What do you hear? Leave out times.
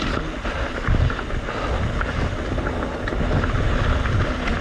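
A 2021 Trek Slash 7 mountain bike riding a dirt singletrack: tyre noise and the rattle and clatter of the bike over the rough trail, with wind buffeting the microphone.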